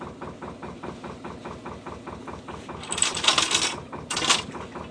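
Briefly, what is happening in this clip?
Air-cooled Lister diesel engine idling with a steady, rapid beat.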